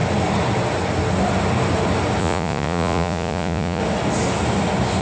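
MTR Kwun Tong line M-Train, a Metro-Cammell electric multiple unit, running through an underground tunnel: a steady, loud rumble of wheels on rail and running gear.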